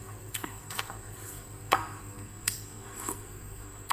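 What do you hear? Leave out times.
Rempeyek (Indonesian peanut crackers) being broken by hand and chewed, in irregular crisp snaps and crunches.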